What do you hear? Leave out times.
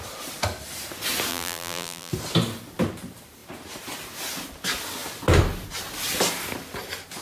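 Scattered knocks and thuds from handling a cell door and the foam-padded walls of a padded cell, with rustling and footsteps between.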